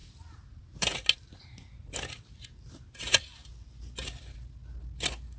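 A handful of short, sharp clicks, roughly one a second, over a steady low rumble.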